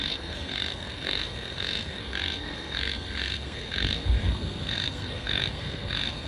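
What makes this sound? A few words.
frog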